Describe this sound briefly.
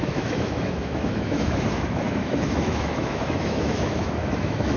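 Double-stack intermodal freight cars passing close at speed: a steady rumble of steel wheels on rail, with repeated clickety-clack clicks as the wheels pass over rail joints.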